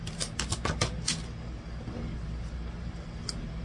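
Tarot cards being handled: a handful of sharp card snaps and clicks in the first second and a half, then fainter handling.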